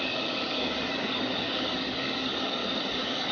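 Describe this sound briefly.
Amtrak Auto Train's enclosed auto-rack cars rolling past: a steady rush of wheel and rail noise.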